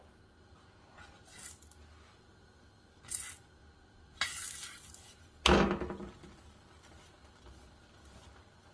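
A metal spoon scraping and knocking against a heavy chapati pan as a chapati is lifted, flipped and pressed down. There are a few short scrapes, then one loud clank about five and a half seconds in that rings briefly.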